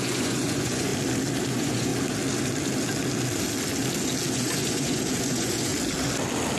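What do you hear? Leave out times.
Steady rushing of a small creek's running water.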